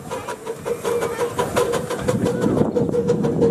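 Miniature steam locomotive working a passenger train past at close range, with rapid regular exhaust beats and steam hissing from its open cylinder drain cocks, over a steady tone.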